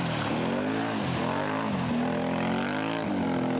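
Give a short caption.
4x4 ATV engine revving hard under load through mud.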